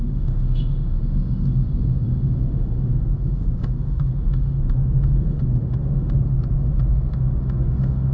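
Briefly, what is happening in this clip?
Cabin sound of a 2022 Kia Cerato being driven: a steady low rumble of engine and tyres on the road.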